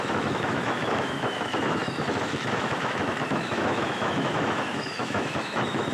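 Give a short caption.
Fireworks display of the Kerala vedikettu kind, going off in a dense, continuous barrage of crackling and rapid bangs.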